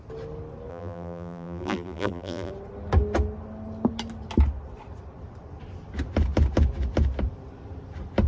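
Clicks and knocks of plastic interior trim panels and a small hand tool being handled, with a quick run of small irregular clicks about six seconds in.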